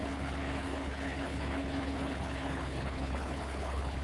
黃厝, Lieyu Township - Small village
Birds singing, Small village, Construction Sound
Zoom H2n MS +XY